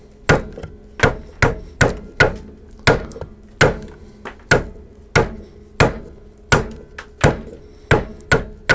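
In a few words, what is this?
adze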